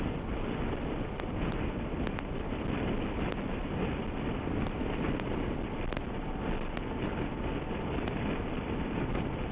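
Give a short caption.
Wind rushing over the microphone, mixed with the Kawasaki Versys 650's parallel-twin engine and tyre noise, at a steady cruise of about 90 km/h. Scattered faint clicks run through it.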